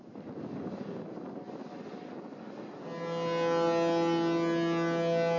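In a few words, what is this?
ship horn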